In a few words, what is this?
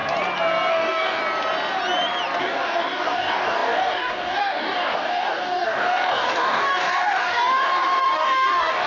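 crowd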